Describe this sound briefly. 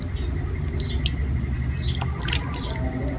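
Water splashing and dripping as hands wash and handle freshly caught swamp eels in a plastic basin.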